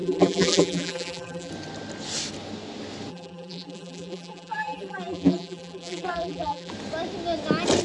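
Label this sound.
water splash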